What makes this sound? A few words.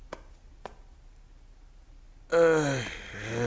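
door knock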